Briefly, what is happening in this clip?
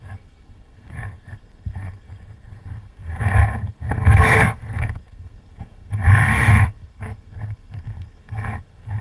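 Rubbing and knocking from a GoPro wedged in a styrofoam block as it swings under helium balloons: scattered small clicks.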